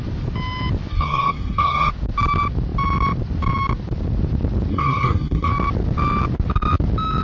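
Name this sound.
variometer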